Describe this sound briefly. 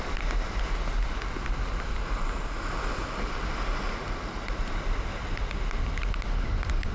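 Steady wash of rough surf breaking over rocks.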